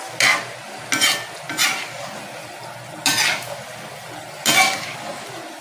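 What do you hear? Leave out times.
Metal spatula scraping and clanking against a metal wok in irregular strokes as beef and broccoli are stir-fried, over a steady sizzle from the pan.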